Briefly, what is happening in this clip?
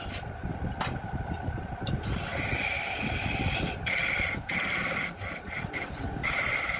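A turning tool scraping the surface of a wooden vase spinning on a lathe: a steady rasping hiss with frequent short breaks as the cut eases off.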